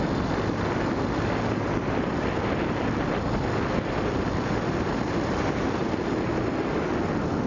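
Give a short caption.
Suzuki DR650's single-cylinder four-stroke engine running at a steady cruise along a gravel road, its sound mixed with the rush of wind and tyre noise on the bike-mounted microphone.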